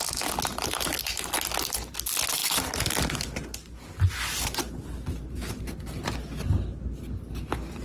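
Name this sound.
card pack wrapper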